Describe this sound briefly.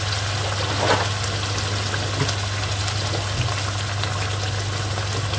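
Pot of tomato and minced-meat sauce simmering on the hob: a steady soft sizzling hiss over a constant low hum.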